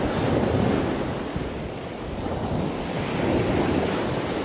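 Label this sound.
ocean surf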